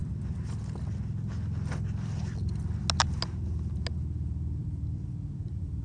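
A steady low rumble, with a few light metallic clinks about three seconds in and once more a second later as metal gear clips knock together.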